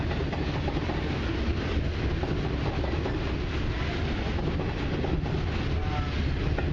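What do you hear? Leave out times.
Freight train of boxcars rolling past at close range: a steady rumble and clatter of steel wheels on the rails.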